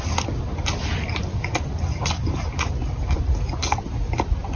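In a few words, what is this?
chewing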